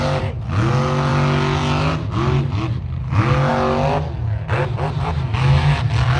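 Mega truck's engine revving hard at full throttle in about five bursts, its pitch sweeping up and dropping each time as the throttle is worked during a mud bog run.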